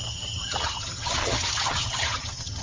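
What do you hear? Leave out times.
Light splashing and dribbling of water as hands work in the shallows.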